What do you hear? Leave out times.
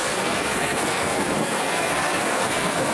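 Steady rushing road and wind noise from a vehicle driving fast behind a coach bus.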